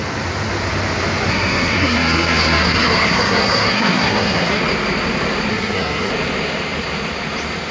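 Coach bus driving past: its engine hum and tyre noise swell to a peak about two and a half seconds in, then fade as it pulls away.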